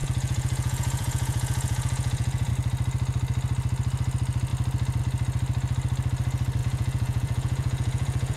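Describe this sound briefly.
Vehicle engine idling: a steady, unchanging low hum.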